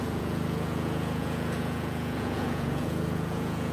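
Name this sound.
lawn mower engine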